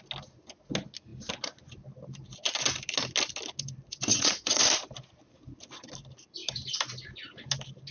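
Plastic screen bezel of a Lenovo IdeaPad S145 being pressed by hand onto the display lid: irregular small plastic clicks and scrapes, loudest about two and a half and four and a half seconds in. The stiff bezel is not yet snapping into place.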